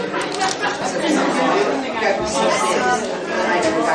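Indistinct chatter of several people talking at once in a large room, with no single clear voice.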